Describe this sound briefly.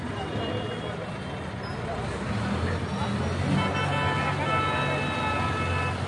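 Crowd voices over a truck-mounted crane's engine running while a statue is lifted.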